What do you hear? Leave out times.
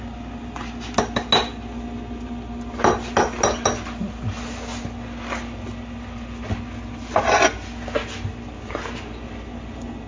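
A metal utensil clinking and scraping against a stainless steel roasting pan and a ceramic plate while baked fish are lifted out. The knocks are scattered.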